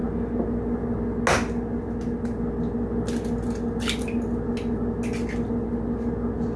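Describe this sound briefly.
Eggs knocked against the rim of a glass bowl and cracked open.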